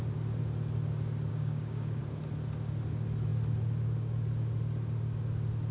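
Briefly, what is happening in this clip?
Boat motor running steadily at cruising speed, a constant low drone.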